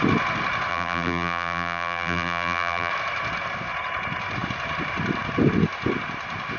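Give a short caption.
Two Kubota RT single-cylinder diesel walking tractors running steadily under plowing load, a constant engine drone.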